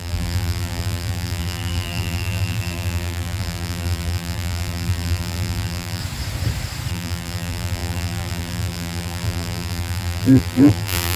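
An insect chirping steadily in a string of quick, high-pitched pulses over a low background hiss. Near the end there are two short vocal exclamations and a brief sharp noise.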